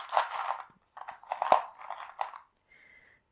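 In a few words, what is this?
packaging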